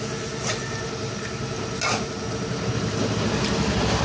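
Pork pieces sizzling in a nonstick frying pan while a slotted spatula stirs them, with a few sharp clicks of the spatula against the pan, the loudest about two seconds in. A low rumble grows louder near the end.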